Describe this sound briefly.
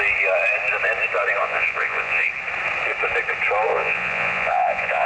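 Voices on 20-metre single-sideband coming through a Yaesu FT-817 transceiver's speaker: thin, narrow-band speech over a faint hiss of band noise, with no clear words.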